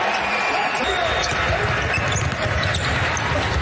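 Live college basketball court sound: a basketball bouncing on the hardwood floor and short court knocks and ticks over a steady arena hum.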